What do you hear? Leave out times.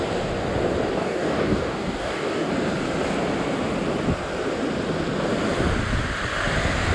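Heavy surf breaking and washing over rock ledges: a steady rush of whitewater, with wind buffeting the microphone and adding a low rumble.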